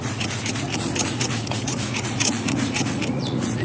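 Water spraying onto a blue-and-gold macaw's wet feathers during a bath, heard as a dense, irregular run of small ticks of drops.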